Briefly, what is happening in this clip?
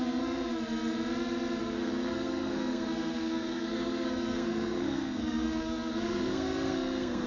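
FPV quadcopter's electric motors and propellers buzzing loudly, heard from the onboard camera, as it flies.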